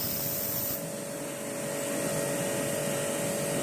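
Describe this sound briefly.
Pressure washer running with a steady motor whine while its water jet sprays a car air-conditioning condenser coil to wash out the fins.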